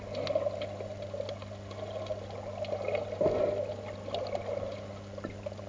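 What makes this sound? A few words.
underwater water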